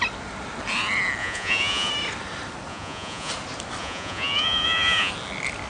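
Stray kittens meowing: four high-pitched meows, two short ones in the first half and two longer ones near the end.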